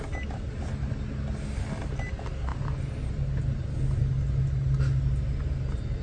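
Heavy truck's diesel engine idling, heard inside the cab as a steady low hum that grows a little louder in the second half. Two short high beeps from the tracker keypad as keys are pressed, about half a second in and about two seconds in.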